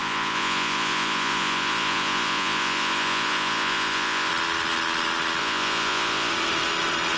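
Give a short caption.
DeWalt DCH172 cordless rotary hammer drilling into solid concrete with a masonry bit. It runs steadily under load, and the motor's whine sits over the hammering.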